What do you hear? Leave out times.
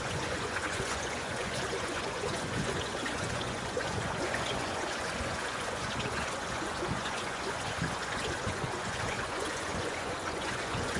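Four-engined Airbus A340-300 airliner landing, heard from afar as a steady rushing jet noise from its CFM56 engines, with gusts of wind buffeting the microphone.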